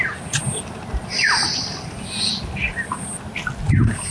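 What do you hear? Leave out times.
Birds chirping in short, scattered calls over a faint, evenly repeating high note.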